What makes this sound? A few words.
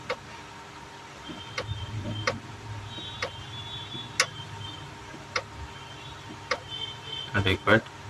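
keypad buttons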